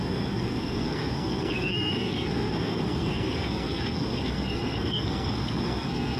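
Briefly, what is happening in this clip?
Outdoor bush ambience: wild birds giving scattered short chirps.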